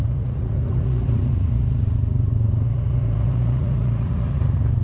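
ATV engine running steadily at riding speed, a low hum that eases off briefly about half a second in.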